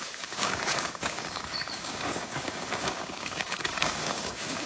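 Rustling and scuffing of the rolled-up Dometic Pico inflatable swag's fabric and strap webbing as it is handled and strapped tight, with irregular small knocks.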